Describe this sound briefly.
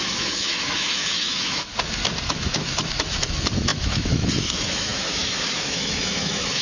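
Gas-fired shrink-wrap heat gun running with a steady loud hiss as it heats and welds 180-micron shrink film around the perimeter band.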